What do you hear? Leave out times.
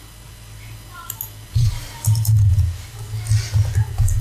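Typing on a computer keyboard: an irregular run of keystrokes, heard as dull low thumps with faint clicks.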